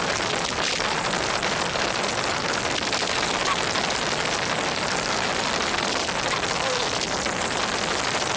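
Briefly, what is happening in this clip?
Bobsled running down an ice track at speed: a steady, loud rush and rumble from the steel runners on the ice and the air rushing past.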